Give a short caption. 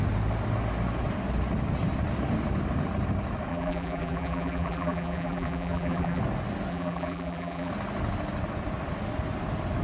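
Heavy diesel engines of Scania fire trucks running steadily at idle and low speed, with no siren sounding.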